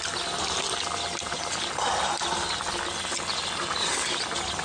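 Eating noises: chewing and smacking of hot stew with irregular clicks of chopsticks against a bowl, over a steady low hum.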